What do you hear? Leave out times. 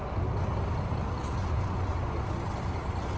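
Sightseeing bus's engine running amid street traffic, a steady low rumble.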